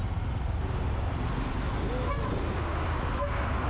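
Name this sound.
vehicle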